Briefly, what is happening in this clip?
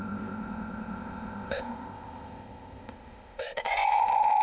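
An Arduino-based KK sailplane variometer's climb tone, received over a 433 MHz FM audio link and played through a handheld UHF transceiver.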